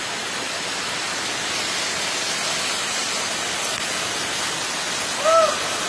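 Steady rushing noise of a flooded river running over rocks and rapids. A single click about three and a half seconds in, and a little later a brief call that rises and falls in pitch, the loudest sound.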